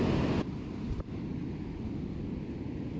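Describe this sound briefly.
Ocean surf washing steadily onto a beach.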